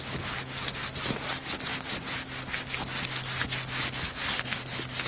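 Side of a crayon rubbed back and forth across paper taped over a gravestone: an even run of quick scratchy strokes, several a second.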